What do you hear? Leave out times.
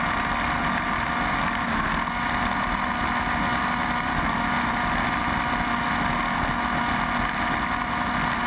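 Small Cox two-stroke glow engine on a propeller-driven tether car, running flat out with a steady high buzz.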